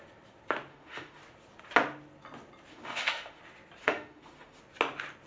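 Light knocks on a metal muffin tin, about five of them a second apart, as a hand touches the filled paper cups one by one while counting them.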